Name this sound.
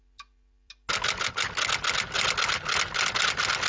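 typewriter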